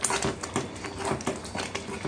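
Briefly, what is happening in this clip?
Thick tamarind-and-chilli chutney simmering in oil in a steel kadai, its bubbles popping in irregular soft ticks and plops as it cooks down until the water is gone, with a steel spoon now and then stirring and scraping the pan.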